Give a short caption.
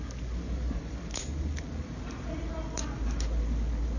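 Small metal clicks from the removed shutter gear mechanism of a Contarex camera being worked by hand.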